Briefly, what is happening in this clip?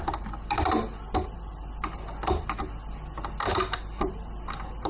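Irregular light clicks and taps of a hook and rubber loom bands against the plastic pins of a rainbow loom as the looped piece is taken off.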